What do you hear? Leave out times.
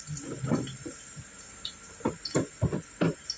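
Oil heating in an aluminium kadai on a gas stove.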